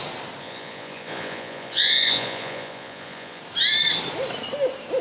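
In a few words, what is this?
owl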